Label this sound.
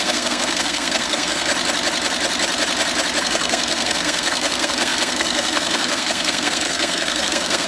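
sole stitching machine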